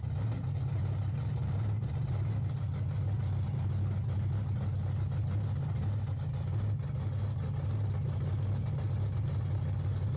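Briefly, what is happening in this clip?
Monster truck engine running loud and steady at low revs.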